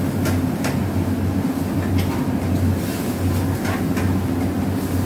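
Steady low machine hum, with a few light clicks over it.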